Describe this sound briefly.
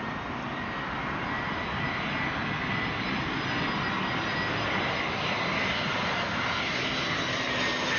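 Airbus A320's twin jet engines on landing approach, passing close.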